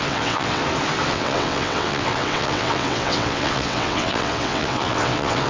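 Steady rain falling on a hard wet surface: an even hiss with individual drops ticking close by every fraction of a second.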